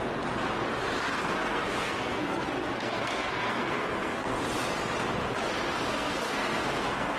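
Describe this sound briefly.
Steady noise from an ice hockey game in an arena, with skaters on the ice and a few faint sharp clicks scattered through it.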